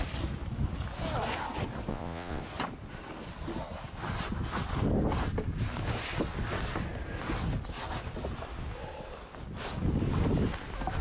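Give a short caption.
A person crawling through a tight rock passage, with close, continuous scuffing and scraping of clothing and body against the rock and irregular knocks. Underneath is a rumbling buffet of air on the body-mounted microphone from the cave's constant breeze, and audible breathing.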